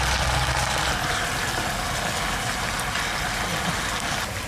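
Tiny river fish frying in hot oil in a pot over a wood fire, sizzling steadily while being stirred with a spatula, with a few light ticks from the spatula. A low rumble underlies the first second.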